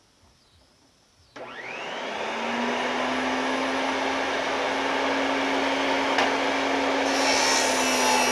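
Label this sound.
table saw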